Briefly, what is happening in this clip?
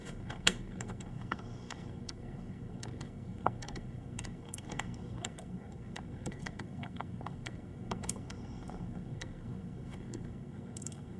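Irregular small clicks and taps of a precision screwdriver and small tools working on a MacBook Pro's metal parts and screws during reassembly, sometimes several in quick succession.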